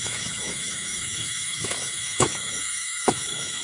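A short-handled hoe chopping into packed soil, two sharp knocks about a second apart in the second half, over a steady high-pitched chorus of night insects.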